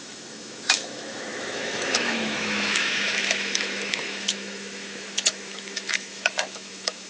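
FX Impact MKII .22 PCP air rifle firing one shot, a single sharp crack about half a second in. Then a string of small metallic clicks as the side lever is cycled and the next slug is loaded by hand.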